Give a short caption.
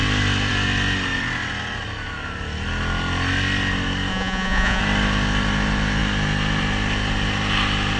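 Yamaha Grizzly 700 ATV fitted with tracks, its single-cylinder four-stroke engine running under throttle while driving through snow. Its pitch rises and falls as the rider speeds up and eases off, dropping back a few times.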